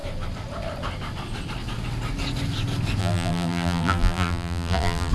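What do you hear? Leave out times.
Wet Labrador panting.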